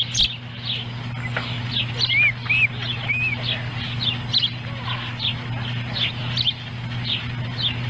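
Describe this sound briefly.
Juvenile ospreys chirping at the nest.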